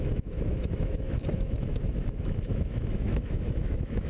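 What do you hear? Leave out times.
Inside the cabin of a 2003 BMW 330i with the performance package at track speed: its inline-six engine pulls under load.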